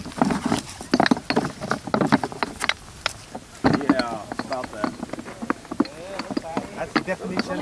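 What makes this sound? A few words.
handling noise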